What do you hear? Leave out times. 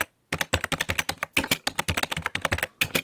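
Computer keyboard typing: a quick run of keystrokes.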